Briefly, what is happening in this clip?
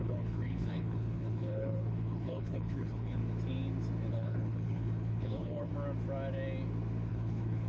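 Steady low hum of a car's idling engine heard from inside the cabin, with a man talking over it.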